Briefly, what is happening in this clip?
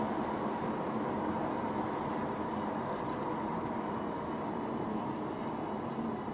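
Inside the cabin of a 2017 Audi A4 2.0T turbo four-cylinder on the move: steady road and tyre noise with a low hum, easing slightly as the car slows from about 55 to 40 mph.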